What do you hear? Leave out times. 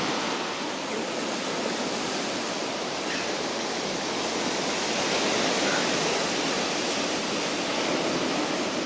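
Sea waves washing steadily on the shore.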